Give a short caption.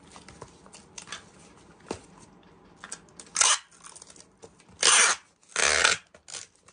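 Packing tape pulled off a handheld tape dispenser across a cardboard box.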